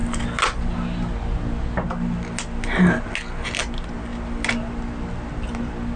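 Clear plastic takeout container being opened and handled: about seven sharp plastic clicks and crackles spaced irregularly over the few seconds.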